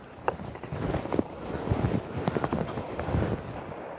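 Wind buffeting an outdoor microphone, with a few faint clicks and rustles.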